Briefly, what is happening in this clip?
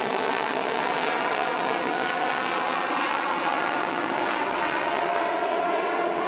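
Boeing 747-8 freighter's four General Electric GEnx-2B turbofans running at takeoff thrust during the takeoff roll: a loud, steady jet noise with a whining tone that slowly falls in pitch.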